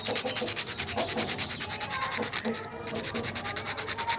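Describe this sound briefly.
150-grit sandpaper rubbed in quick back-and-forth strokes against a rooster's toenail, filing the nail down. A few brief pauses break the run of strokes.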